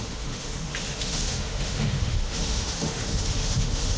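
Hand-held hose nozzle of a self-service dog-wash machine spraying disinfectant rinse onto the tub's walls and floor, a steady hissing spatter of water, with a faint steady hum underneath.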